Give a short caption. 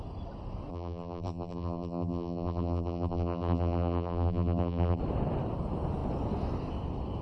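Steady low rumble of wind on the microphone and road noise from a vehicle driving along a paved street.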